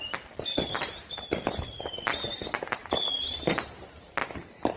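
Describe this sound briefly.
Fireworks and firecrackers going off in quick, irregular bangs and pops.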